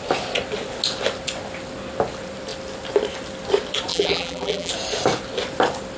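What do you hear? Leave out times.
Close-up eating sounds of two people eating mutton biryani by hand: chewing and lip smacks, with wet squishes of fingers mixing rice and scattered short clicks, over a faint steady hum.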